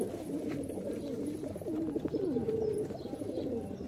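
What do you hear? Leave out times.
Several Madrasi pigeons cooing, their low coos overlapping without a break.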